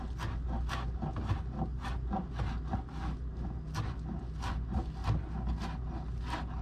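Chef's knife chopping cilantro on a plastic cutting board: steady, evenly spaced knocks of the blade on the board, about three a second.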